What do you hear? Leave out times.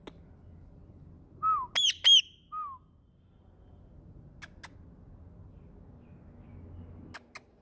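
Rose-ringed (Indian ringneck) parakeet calling: a string of short, sharp squawks and chirps, many gliding in pitch.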